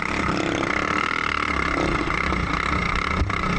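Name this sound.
go-kart engine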